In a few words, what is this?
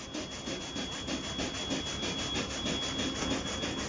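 grease gun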